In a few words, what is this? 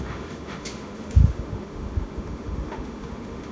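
dog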